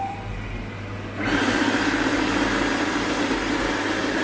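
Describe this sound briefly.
iRobot Roomba robot vacuum playing a short tune of stepped beeps as it is started.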